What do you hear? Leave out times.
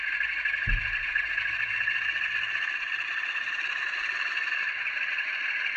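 Sound-decoder recording of a British Rail Class 47's Sulzer diesel engine, played through the tiny speakers of an N gauge model.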